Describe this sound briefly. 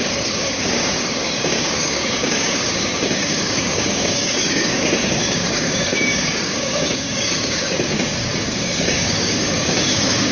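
Intermodal freight train's container and trailer cars rolling past on steel wheels.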